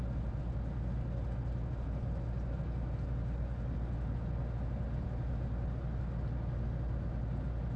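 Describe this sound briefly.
Amphibious excavator's diesel engine running steadily at a low, even hum.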